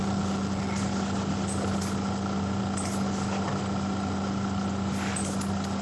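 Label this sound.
hum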